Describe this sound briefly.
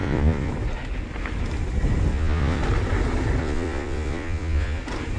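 Wind rushing over the camera microphone as a mountain bike descends a dry dirt trail, with the tyres crunching over loose dirt and stones and the bike rattling.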